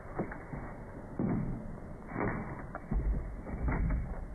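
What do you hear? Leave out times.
Scattered knocks, clatters and scuffs as a Labrador puppy shifts its paws on a hollow clear plastic platform and jumps up. A few louder knocks stand out.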